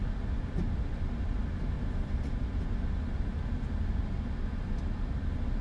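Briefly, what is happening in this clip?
Steady low rumble and air hiss inside an Airbus A330 cockpit during pushback from the gate, with the engines not yet started.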